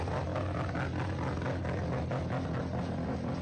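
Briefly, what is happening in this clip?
Mazda RX3's rotary engine running loud at high revs as the car accelerates away.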